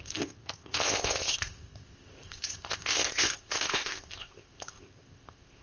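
Someone chewing crunchy graham cracker snacks close to the microphone, with crackling crunches in two main spells, about half a second in and again around two and a half to three and a half seconds in.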